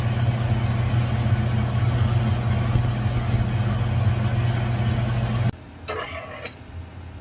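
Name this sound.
machine hum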